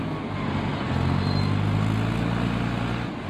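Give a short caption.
A self-loading concrete mixer's diesel engine running steadily, with a dense mechanical rush over its note.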